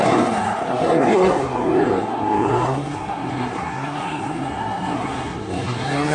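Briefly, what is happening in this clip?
Chrysler 300 sedan doing donuts.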